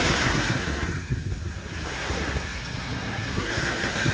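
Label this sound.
ocean waves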